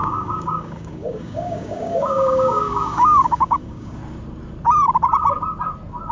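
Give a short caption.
Zebra doves (perkutut) calling: phrase after phrase of fast staccato cooing notes, with lower sliding notes beneath and short gaps between phrases.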